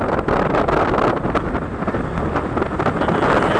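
Steady wind rush over the microphone of a camera riding on a moving motorcycle, with the bike's running blended into it.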